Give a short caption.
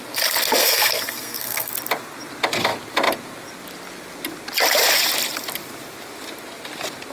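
A hooked payara (peixe-cachorra) thrashing and splashing at the water's surface beside a boat, in four separate bursts.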